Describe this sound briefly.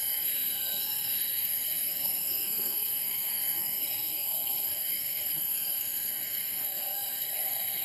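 Tropical rainforest morning ambience: a steady, high-pitched drone of insects such as cicadas.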